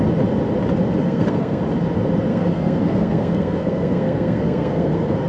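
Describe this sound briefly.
Steady rumbling noise of a moving vehicle, unchanging throughout.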